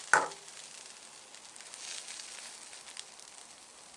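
A perforated metal tart ring is set down with one sharp knock that rings briefly. Then come faint rustles and light ticks as a gloved hand lifts another ring off a baked pastry near the end.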